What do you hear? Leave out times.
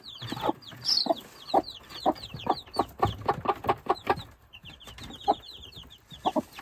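Day-old chicks peeping continuously in rapid high cheeps, with their mother hen clucking in short low notes among them.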